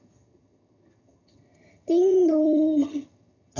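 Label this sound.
apple bite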